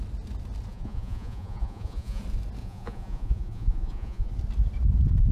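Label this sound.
wind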